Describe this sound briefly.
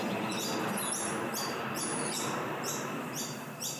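Outdoor ambience.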